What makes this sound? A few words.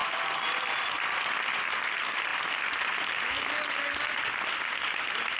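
applause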